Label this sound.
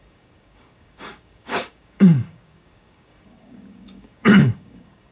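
human voice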